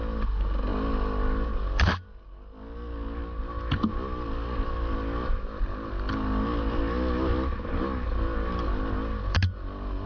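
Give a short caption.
Dirt bike engine revving up and down as the bike is ridden along rough singletrack, with heavy rumble of wind and buffeting on the helmet-mounted microphone.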